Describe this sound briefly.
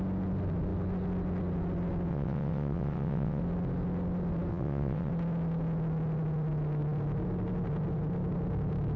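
Motorcycle engine running at road speed, its pitch rising and falling a few times with throttle and gear changes, over a steady rushing noise.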